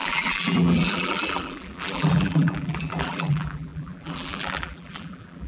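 Metal hand tools clinking and a cloth drop sheet rustling as a pipe wrench is picked up, followed by a few sharp clicks and knocks of metal on metal.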